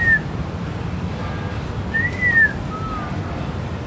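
A clear whistled note that rises and falls in pitch, heard twice about two seconds apart. The second is followed by a short, lower, falling note.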